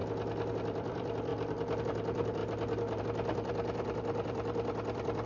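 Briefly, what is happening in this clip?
Domestic sewing machine stitching fast and steadily during free-motion stitching, the needle going up and down in a rapid, even run.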